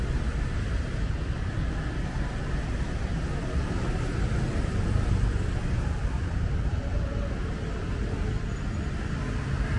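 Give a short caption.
Street traffic, mostly motor scooters with a few cars, passing steadily with a continuous low rumble.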